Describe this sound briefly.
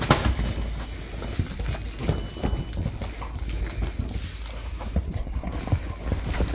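Dachshunds chewing and mouthing plush dog toys on a couch: irregular soft clicks, knocks and rustles, with a few short high squeaks.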